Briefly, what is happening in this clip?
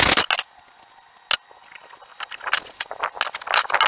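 Corded drill with a wire brush cup scrubbing flat metal hardware in several short bursts, the brushing starting and stopping abruptly. The bursts give way to lighter clicks and knocks of tools being handled and set down.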